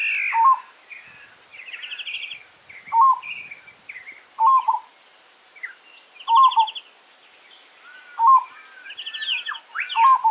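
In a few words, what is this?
dove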